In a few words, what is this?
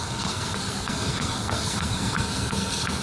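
treadmill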